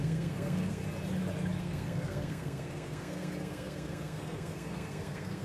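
Aquarium filter pump running with a steady hum and a constant trickle of water.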